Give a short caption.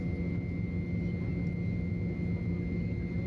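Boeing 737 jet engines and airflow heard inside the cabin during the climb after takeoff: a loud, steady drone with a steady high whine.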